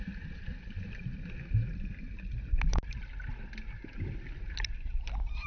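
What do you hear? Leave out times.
Underwater sound from a camera submerged in a swimming pool: muffled, rumbling water and bubble noise from swimmers moving close by.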